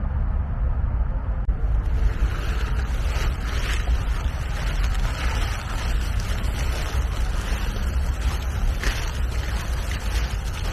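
Wind buffeting the microphone: a steady low rumble under a hiss. About one and a half seconds in it drops out for a moment and comes back with more hiss.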